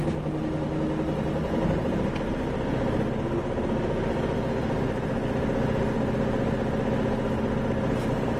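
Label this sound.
bus engine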